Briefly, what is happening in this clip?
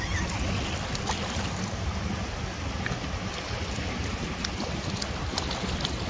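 Shallow sea water washing at the shoreline, with wind rumbling on the microphone and brief splashes now and then from a toddler's hands slapping the water.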